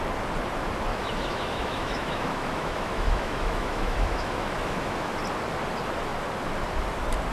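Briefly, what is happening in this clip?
Steady outdoor ambience: an even rushing noise of wind or running water.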